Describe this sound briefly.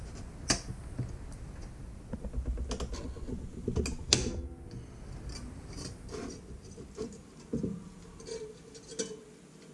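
Metal cube-cutter grid of an icemaker handled and worked on a wooden workbench while nichrome wire is wrapped around it.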